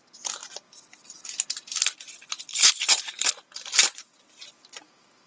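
Hockey trading cards and their pack wrapper being handled at a table: a run of short crinkling and sliding rustles that grows busier in the middle and dies away about four and a half seconds in.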